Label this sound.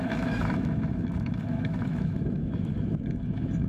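wind noise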